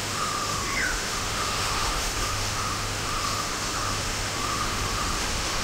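Outdoor nature ambience: an insect trills in repeated bursts, with a short falling bird chirp about half a second in.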